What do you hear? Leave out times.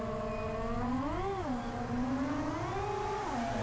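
FPV quadcopter on prototype T-Motor 2505 1850 KV motors running on 6S, its motor and propeller whine rising and falling continuously with the throttle during agile low flying.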